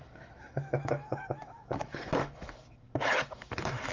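A man's short laugh, with trading-card packs being handled on a tabletop: a sharp tap a little past halfway, then a brief rustle.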